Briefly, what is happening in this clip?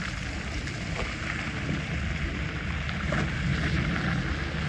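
Wind buffeting the microphone over a Renault Scénic's engine and tyres on an icy, snow-covered forest track, as the car attempts the slippery climb and comes back down.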